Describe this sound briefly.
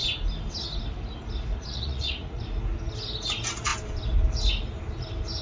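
Small birds chirping in short, repeated high notes throughout.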